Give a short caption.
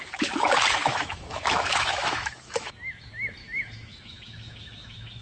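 Hands scooping and splashing creek water in a run of irregular splashes, as from washing the face at a stream, with faint birdsong before them.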